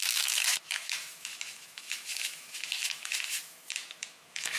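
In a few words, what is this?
plastic bag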